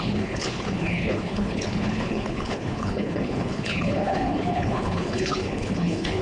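A hand mixing panta bhat, cooked rice soaked in water, in a steel plate: faint wet squishing with a few small clicks, alongside chewing.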